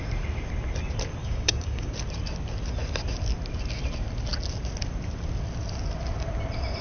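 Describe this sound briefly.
Knife cutting a fluke fillet on a cutting board: faint scattered clicks and scrapes of the blade against the fish and board.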